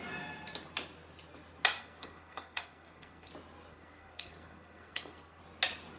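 A utensil knocking and clicking against the bowl at irregular intervals, about eight times, as mashed roasted eggplant is stirred together with salt.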